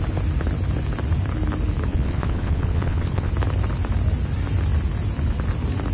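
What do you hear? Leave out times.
Steady high-pitched drone of an insect chorus, unbroken throughout, with faint scattered ticks.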